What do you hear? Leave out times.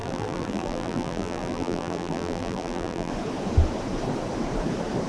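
Steady rush of a fast-flowing mountain river.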